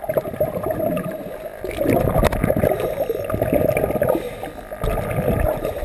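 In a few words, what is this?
scuba bubbles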